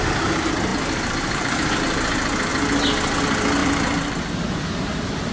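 A motor vehicle's engine running in the street, with road noise, dropping off about four and a half seconds in.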